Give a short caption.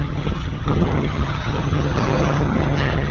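Wind buffeting the onboard microphone over water rushing and slapping along the hulls of a Tornado racing catamaran under sail, in uneven gusts and surges.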